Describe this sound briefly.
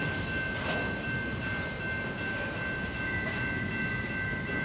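CPKC double-stack intermodal freight train rolling steadily past a grade crossing.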